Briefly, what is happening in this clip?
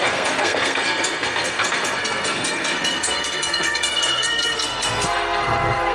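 Freight train cars rolling past with steady wheel-on-rail clatter.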